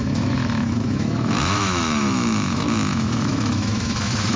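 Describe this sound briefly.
Several race-tuned underbone motorcycle engines idling and being revved, their pitch rising and falling over and over.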